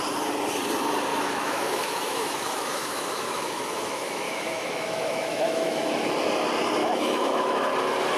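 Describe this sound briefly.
Steady outdoor background noise, an even rushing hiss, with faint voices mixed in.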